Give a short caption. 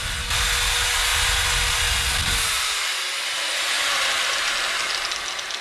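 Angle grinder with a twisted-knot wire wheel spinning up and scrubbing rust off a threaded steel dumbbell bar held in a vise, with heavy rumbling passes as the wheel bites into the bar.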